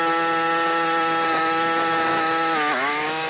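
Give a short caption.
Engine-driven sawmill running steadily while milling a pine log into boards.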